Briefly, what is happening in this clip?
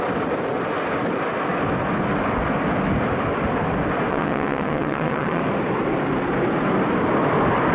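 Steady jet engine noise of a taxiing wide-body airliner.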